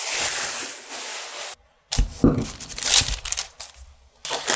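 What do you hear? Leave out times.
Hands kneading a shaggy bread dough on a work surface, with soft squishing, rubbing and dull thuds as it is pressed and folded.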